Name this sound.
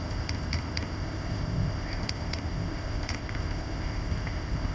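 computer mouse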